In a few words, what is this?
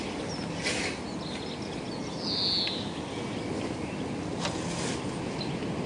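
scythe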